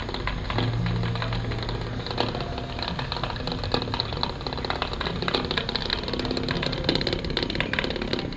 Paper Dome, Nantou County - Paper Dome
walking in the Paper Dome